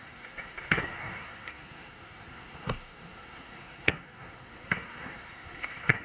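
Distant fireworks shells bursting over water: a series of sharp bangs, about five main ones a second or so apart, with smaller pops between them.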